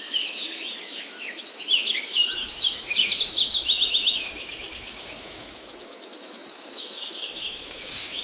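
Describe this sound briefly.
Small birds chirping and twittering throughout, with several bursts of hissing as dry sand is poured from a metal bowl.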